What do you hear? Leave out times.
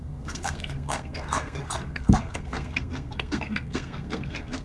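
Close-miked eating: a person chewing mouthfuls of creamy spaghetti and pieces of beef, with wet mouth smacks, sucking-in sounds and occasional clicks of a fork and chopsticks.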